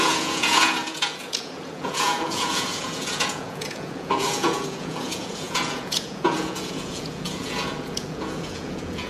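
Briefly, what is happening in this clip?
Dry broken spaghetti being tipped into a large aluminium pot of broth, the hard sticks clattering and rattling against the pot in several bouts, with clinks of metal handling.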